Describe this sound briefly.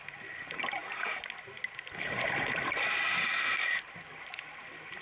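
Scuba diver breathing through a regulator underwater.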